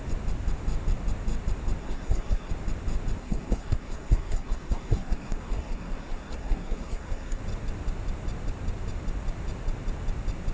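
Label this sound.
ticking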